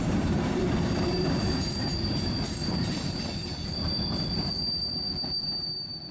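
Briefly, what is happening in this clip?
Freight cars of a CSX manifest train rolling past, wheels and cars rumbling and rattling on the rail.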